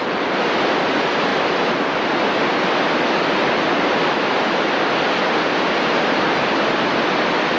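Shaki waterfall: a steady, dense rush of falling water that swells up during the first second and then holds even.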